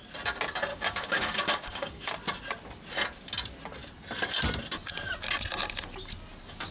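Stock metal downpipe being lifted, shaken and worked out of a Honda Civic Sport's engine bay: irregular metallic clanks, scrapes and rattles, with a louder cluster about four and a half seconds in.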